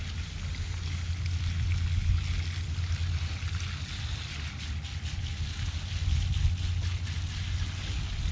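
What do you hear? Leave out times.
Garden hose spray nozzle running steadily, water spattering onto a small dog's wet coat and the gravel beneath, with a low rumble underneath.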